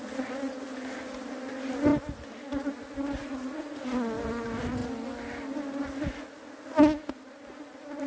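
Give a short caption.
Honeybees buzzing in a steady hum around an opened hive during a honey harvest.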